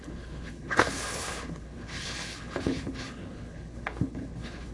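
Hands handling small items on a tabletop: a sharp click about a second in, two short rustles, then a few light knocks near the end.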